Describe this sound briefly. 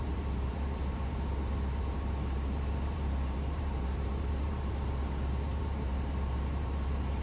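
Cessna 172's piston engine and propeller running steadily in flight, a constant low drone heard inside the cockpit.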